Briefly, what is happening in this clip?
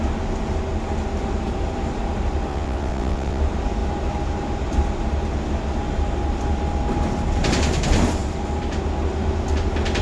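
Cab interior of a Gillig Advantage low-floor transit bus under way: a steady deep rumble with a steady whine from the drivetrain.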